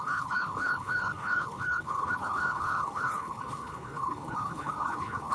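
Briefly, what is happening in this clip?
Zebra dove (perkutut) cooing.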